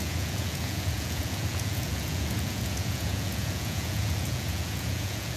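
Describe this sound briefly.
Steady rain falling, an even hiss across the whole range.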